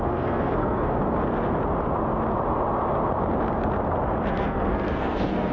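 Yamaha GP1800R SVHO jet ski under way, its supercharged four-stroke engine running steadily at cruising speed, mixed with a steady rush of wind on the microphone and water.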